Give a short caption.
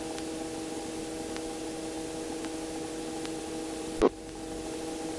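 Steady helicopter cabin noise from a Robinson helicopter flying low over an orchard: a constant hum of a few steady tones over a hiss, heard inside the cockpit.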